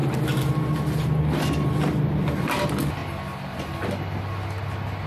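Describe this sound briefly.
Gloved hands rummaging through a bag of belongings: rustling with a few sharp clicks and knocks.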